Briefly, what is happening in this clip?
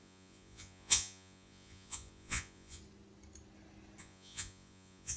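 Steel tweezers clicking and tapping against the metal of a Seiko 7S36 automatic movement and watch case: scattered sharp clicks.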